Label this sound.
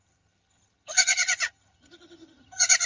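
animal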